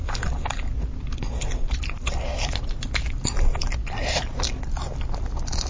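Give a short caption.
Close-miked eating: a person chewing and biting mouthfuls of fried rice and chicken eaten by hand, with many short mouth clicks and smacks over a low steady hum.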